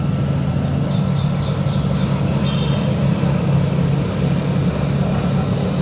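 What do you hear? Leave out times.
A steady low mechanical hum, like an engine running, holding level throughout.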